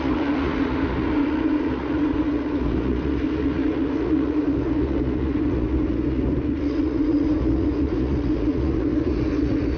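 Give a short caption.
Motorbike engine running at a steady cruising speed, one even drone, with wind rushing over the microphone.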